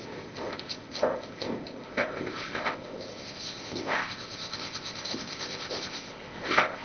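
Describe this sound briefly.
Small brush scrubbing a petrol-soaked Honda Livo carburetor body in irregular scratchy strokes, with light clicks of metal parts being handled.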